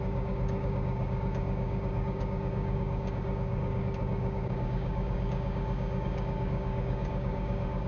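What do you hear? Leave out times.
Case IH Magnum 7230 tractor's six-cylinder diesel running steadily, heard from inside the cab while it pulls a silage wagon in the field.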